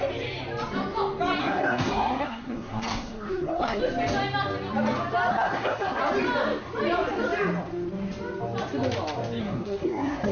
Rue du Stade, Piney, France - Le foyer au collège des Roises
Les sons du babyfoot, de la radio et de collégiens de Piney un vendredi matin.